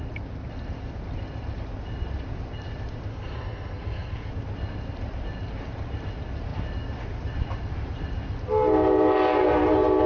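Approaching train's low rumble, then the locomotive's multi-chime air horn sounding loudly about eight and a half seconds in, held for about two seconds with a brief dip partway.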